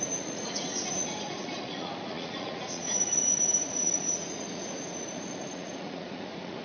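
E3-700 series Shinkansen train moving slowly alongside the platform, with a steady running noise and thin, high-pitched squeals coming and going in the first half, loudest about three seconds in.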